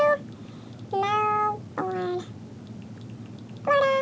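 Three faint, short, pitched vocal sounds: one brief near the start, one longer just over a second in, and one around two seconds in, with quiet between them.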